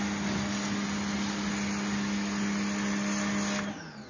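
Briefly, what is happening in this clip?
Takara Europa electric high-pressure washer running, its motor-driven pump humming steadily under the hiss of the water jet blasting concrete paving and a block wall.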